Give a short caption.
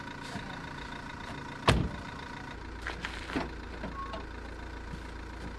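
Small delivery van's engine idling steadily.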